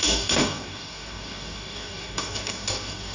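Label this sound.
whisk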